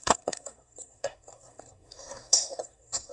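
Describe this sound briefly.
Metal tire lever clinking, knocking and scraping against a scooter wheel rim as a tubeless tire bead is levered over it, in irregular clicks and knocks, several in quick runs.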